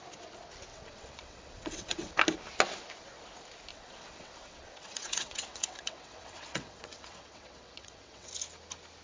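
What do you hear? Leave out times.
Metal hand tool clicking and clinking against the metal housing of a car's LPG vaporizer (reducer) while its cover is worked on: a scatter of sharp irregular clicks.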